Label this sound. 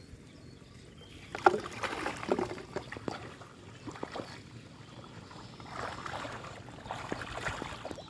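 water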